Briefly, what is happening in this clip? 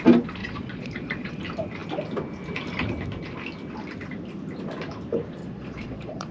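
Water dripping and sloshing.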